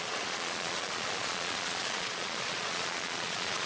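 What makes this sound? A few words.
ocean waves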